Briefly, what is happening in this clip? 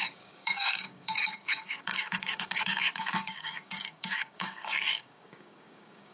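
A utensil scraping and clinking against a bowl in quick, repeated strokes, stirring colour into a slime mixture.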